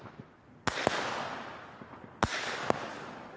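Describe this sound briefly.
Consumer aerial fireworks firing and bursting in quick succession.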